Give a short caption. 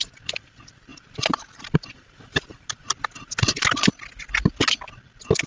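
Hands handling cut paper and card on a wooden tabletop: scattered light taps and clicks as pieces are picked up, placed and pressed down onto card bases.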